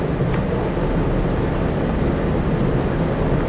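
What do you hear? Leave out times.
Jeep driving a rough dirt and gravel track: the engine runs steadily under the rumble of tyres on the stony surface, with a few short knocks from bumps.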